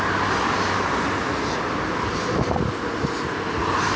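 Steady rumble of road traffic mixed with wind buffeting the microphone, with a couple of soft low thumps near the middle.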